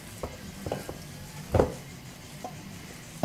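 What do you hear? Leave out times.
Hands kneading and squishing raw ground-meat meatball mixture in a stainless steel bowl, with about seven short wet slaps and knocks.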